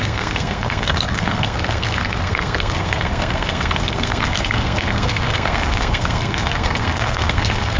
Muhlenberg College, West Chew Street, Allentown, PA, USA - Melting Snow
Snow melting off low lying frat house roof